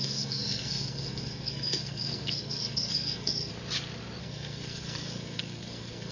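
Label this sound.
ladle and bird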